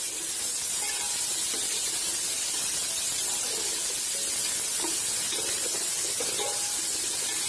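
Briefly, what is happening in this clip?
Diced potatoes frying in mustard oil in a metal pot.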